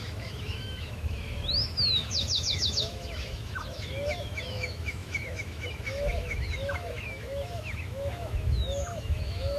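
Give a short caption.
Rural outdoor ambience of birds calling.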